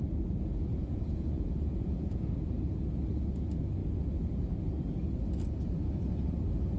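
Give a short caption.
Steady low drone inside the cabin of an Airbus A320 climbing after takeoff: engine and airflow noise heard from a window seat.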